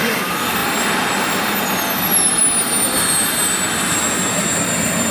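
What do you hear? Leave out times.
Model jet turbine of an RC jet starting up. A starter whine rises slowly.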